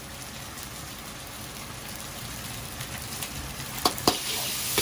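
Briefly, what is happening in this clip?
Stir-frying in a wok: a steady sizzle of food in hot oil, with quick runs of sharp knocks and scrapes of a metal ladle against the wok that pause now and then.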